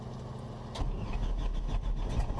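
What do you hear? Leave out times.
Steady engine drone on an airport ramp, fading slowly.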